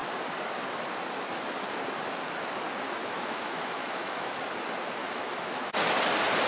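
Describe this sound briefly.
Mountain stream rushing over rocks and small cascades.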